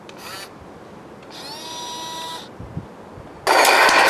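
Small electric motors of a radio-controlled model Tiger I tank whining. A short rising whine settles into a steady tone, then a much louder buzzing starts about three and a half seconds in.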